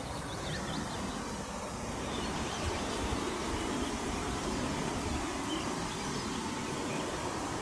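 Outdoor ambience: a steady, uneven low rumble of noise, with a few faint bird chirps near the start and again about halfway through.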